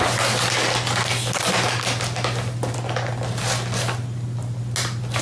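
Foil cotton candy bag crinkling as it is handled, with a run of rustles for the first few seconds and two short crackles near the end.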